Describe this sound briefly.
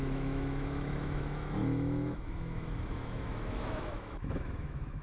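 Kawasaki Z650 parallel-twin motorcycle engine running under way, over a steady rush of wind noise.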